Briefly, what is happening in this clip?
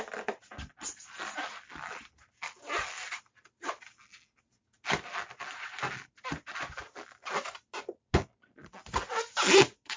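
Purple latex balloon being blown up by mouth.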